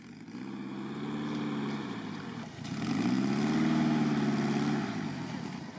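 Off-road 4x4's engine revving twice, each rev rising and then falling in pitch, the second longer and louder.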